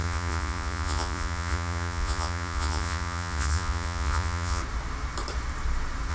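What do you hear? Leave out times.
Scattered keystrokes and clicks from a computer keyboard and mouse as short text is typed into fields, irregularly spaced, over a faint low hum.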